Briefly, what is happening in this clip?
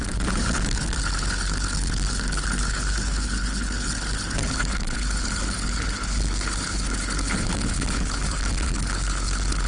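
Go-kart engine running flat out on a circuit, recorded very loud from onboard, its note rising and falling with speed through the corners over a heavy low rumble.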